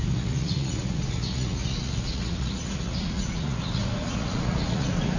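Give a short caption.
Outdoor ambience.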